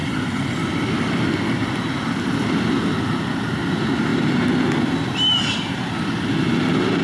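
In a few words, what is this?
bird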